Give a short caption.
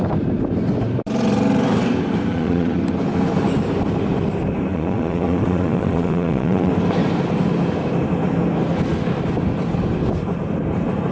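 Kawasaki inline-four engine of a Segale Kawasaki classic superbike running steadily at idle.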